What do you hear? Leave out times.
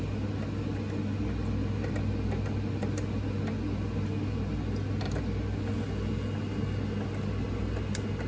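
A steady low hum carries through, with faint scattered metallic ticks from a hand screwdriver tightening the CPU liquid cooler's pump-block mounting screws.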